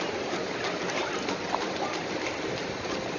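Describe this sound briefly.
Small waves washing in over shallow sand: a steady rush of water.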